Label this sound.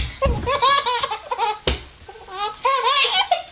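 laughter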